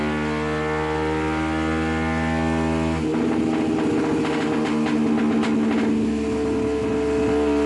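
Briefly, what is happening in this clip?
Tuned 62 mm-bore motorcycle engine with an aftermarket head, cam, carburettor and exhaust, run hard on a dyno at high revs.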